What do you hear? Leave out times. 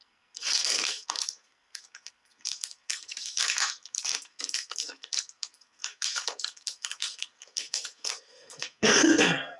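Foil wrapper of a hockey card pack crinkling and tearing in many short bursts as it is opened and the cards are slid out.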